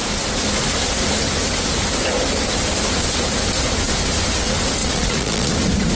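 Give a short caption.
Steady rain pouring onto pavement and foliage during a thunderstorm.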